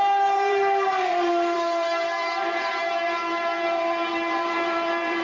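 Train horn sounding one long, loud blast, its pitch dropping slightly about a second in and then holding steady.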